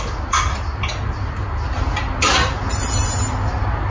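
A few light clicks and a short scrape of parts and tools being handled, with a brief high hiss about three seconds in, over a low steady hum.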